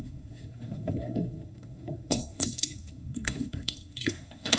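Scattered light clicks and taps from a hand working at a wall-mounted thermostat and the plate above it, with a sharper click near the end.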